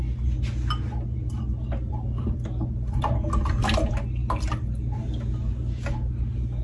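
Potatoes tipped from a bowl into a stainless steel pot of water: a few quiet splashes and knocks about three to four seconds in, over a faint low hum.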